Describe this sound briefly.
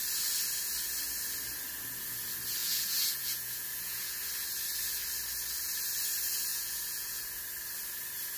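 Gravity-feed airbrush spraying paint with a steady hiss of air.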